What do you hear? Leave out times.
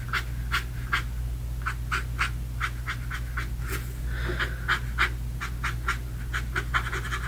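Marker scribbling back and forth on sketchbook paper.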